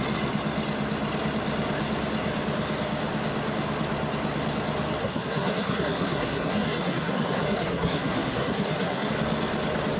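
Scania R500's V8 diesel engine with open exhaust pipes, heard from inside the cab while driving, running steadily under way. It gets a little louder about five and a half seconds in and fades out at the very end.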